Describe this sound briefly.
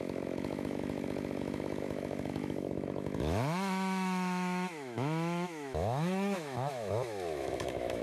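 Two-stroke chainsaw revving up and down a couple of times.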